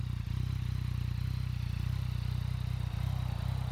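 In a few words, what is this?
motorcycle exhaust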